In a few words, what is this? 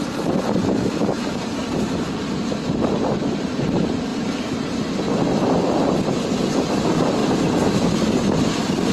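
freight train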